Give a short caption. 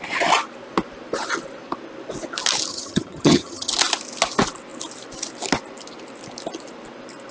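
Trading cards and their plastic wrappers and sleeves being handled.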